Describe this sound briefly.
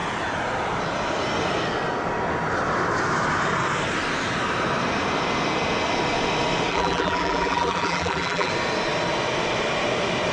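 Model jet turbines running: a steady rushing jet noise with a high whine.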